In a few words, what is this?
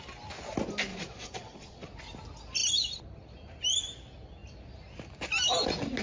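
tennis ball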